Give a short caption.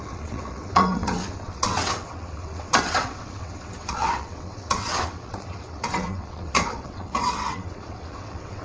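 Metal spatula scraping and knocking against a wok while snow peas and mushrooms are stir-fried.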